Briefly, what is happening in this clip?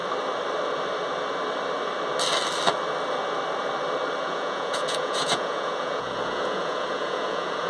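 Small inverter stick welder striking short arcs to tack-weld steel handle supports onto a steel plate.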